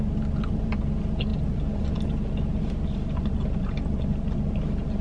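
Close-up chewing of fries, with small wet mouth clicks, over a steady low hum inside the car's cabin.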